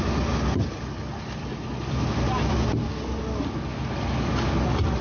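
Fishing boat's engine running steadily under way, a low drone with the rush of water alongside, broken by a few sharp knocks on deck.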